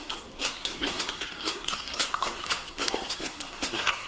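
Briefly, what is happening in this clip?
Close-miked biting and chewing of fresh red grapes by two people: a steady, irregular run of small crisp pops as the skins break, with wet, juicy chewing in between.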